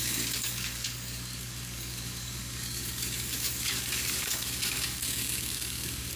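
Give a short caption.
Sany SY50U mini excavator's diesel engine running steadily while its Mongo flail mulcher head cuts brush, with scattered sharp cracks and snaps as the flails chip wood.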